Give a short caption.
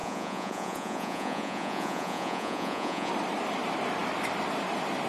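Steady hiss of outdoor background noise, with a few short clicks.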